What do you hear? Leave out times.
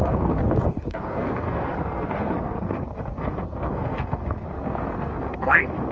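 Fierce wind buffeting the microphone.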